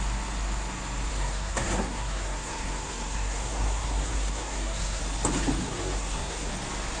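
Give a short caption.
Truck-mounted JunJin concrete boom pump on a UD Quester truck running steadily on its diesel engine while pumping concrete.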